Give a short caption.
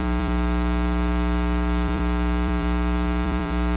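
Steady, buzzy electrical mains hum with many overtones, unchanging throughout and with no other sound over it.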